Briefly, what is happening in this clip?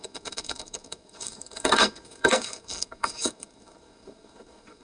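Scissors cutting rhinestone mesh ribbon: scattered light snips and rustles.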